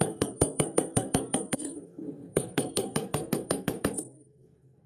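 Small steel hammer rapidly striking rusty needle-nose pliers laid on a steel gear, metal on metal with a high ring after each blow. About six blows a second in two runs, with a short pause a little after two seconds in, stopping about a second before the end.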